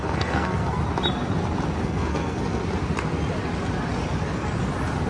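Steady busy-street din: road traffic and passing motorbikes, with a mix of passers-by's voices.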